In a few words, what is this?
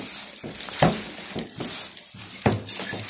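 footsteps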